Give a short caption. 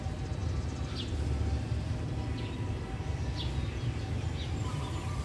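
Low, steady rumble of an approaching GE diesel-electric locomotive, still far down the line, with birds chirping now and then.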